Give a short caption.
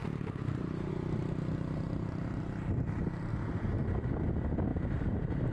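Motorcycle engine running with wind and road noise, heard from the motorcycle as it rides along.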